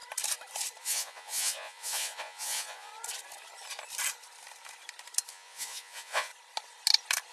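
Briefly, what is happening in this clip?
Metal mesh sieve tapped and shaken over a stainless steel mixing bowl as flour is sifted into cake batter: rapid, irregular metallic clicks and rattles, coming in clusters.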